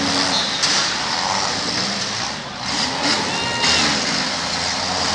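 Demolition derby cars' engines running and revving in the arena, with sudden bangs of cars colliding about half a second in and again about three and a half seconds in.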